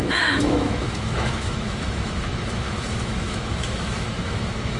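Steady low background rumble, with a brief voice at the very start.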